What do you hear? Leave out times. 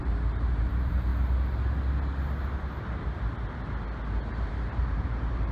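City road traffic heard from high above as a steady hum of cars.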